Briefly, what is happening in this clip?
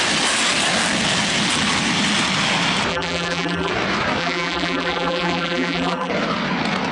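Jet engine noise of fighter jets flying past.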